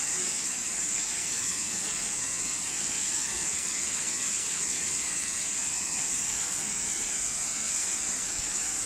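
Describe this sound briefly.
Tall fountain water jets spraying into the air and falling back onto the water, a steady hissing rush.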